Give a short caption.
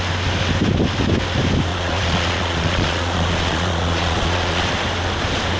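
Wind buffeting the microphone over rushing water on open water, with a steady low hum underneath and a couple of brief knocks.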